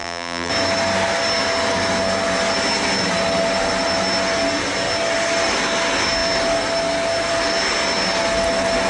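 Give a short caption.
Corded upright vacuum cleaner running steadily over carpet: a dense rushing noise with a constant motor whine.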